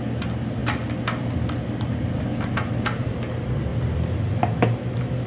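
Scattered light clicks and taps from handling a plastic toy RC monster truck and its controller, as it is readied with batteries, over a faint steady low hum.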